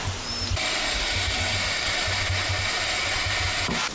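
Steam hissing steadily from a just-opened pressure canner full of hot canning jars. The hiss starts abruptly about a second in and stops just before the end, where there is a single sharp knock.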